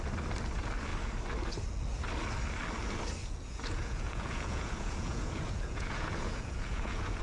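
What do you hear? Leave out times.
Mountain bike descending a rough, rocky trail: wind rushing over a helmet or chest-mounted GoPro, tyres on stone, and many knocks and rattles from the bike.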